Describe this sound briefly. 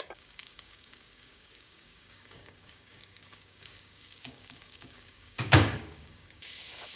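A run of kitchen sounds: an egg cracked into a ceramic bowl, scattered taps, clinks and scrapes, and a rice paddle working cooked rice in a stainless steel rice-cooker pot.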